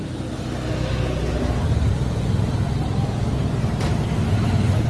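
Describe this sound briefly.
Motor traffic passing on the street.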